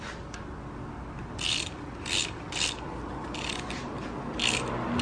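Hand ratchet clicking through about six short strokes, driving a socket on an extension to tighten a bolt on the engine; the strokes start about one and a half seconds in.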